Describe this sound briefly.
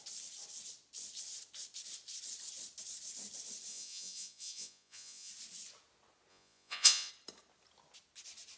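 Rapid scribbling strokes of charcoal on paper, in long runs of fast scratching broken by short pauses.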